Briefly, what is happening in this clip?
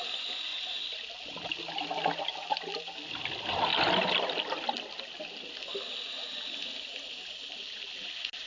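A scuba diver breathing through a regulator underwater.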